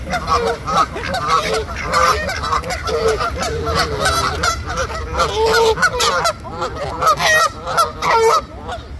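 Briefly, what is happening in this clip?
Canada geese honking.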